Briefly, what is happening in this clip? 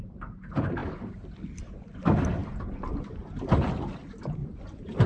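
Small ripples slapping against the hull of a small aluminium boat (a tinny).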